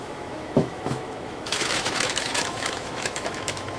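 Two soft thumps about a second in, then a thin plastic shopping bag rustling and crinkling for about two seconds as it is handled.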